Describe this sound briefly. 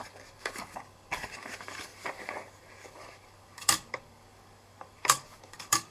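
Red 1960 Brigitte manual typewriter being typed on.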